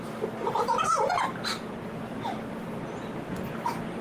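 A girl's brief, high-pitched giggling squeals, bunched about a second in, with one shorter squeak near the middle.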